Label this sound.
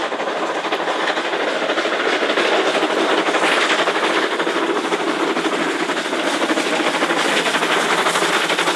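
steam train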